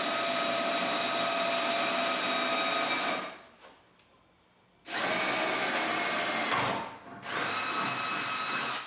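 Cordless drill boring a bolt hole through the sheet-metal side of a pickup bed. It runs with a steady whine for about three and a half seconds, stops for about a second and a half, then runs again for about four seconds with a brief dip near the middle of that run.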